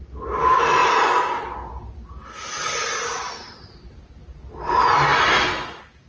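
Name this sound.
breathing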